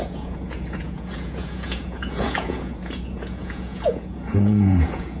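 A man quietly chewing a bite of steak, with small wet mouth clicks. About four and a half seconds in comes a short, low "mmm" hum of enjoyment.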